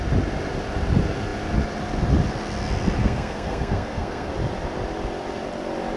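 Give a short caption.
Wind buffeting the helmet-mounted mic of a moving motorcycle, an uneven low rumble in gusts, with the bike's engine running steadily underneath.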